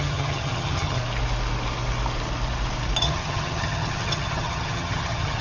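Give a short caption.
Bok choy, shiitake mushrooms and tomato simmering in sauce in a wok, a steady sizzling bubble over a constant low hum.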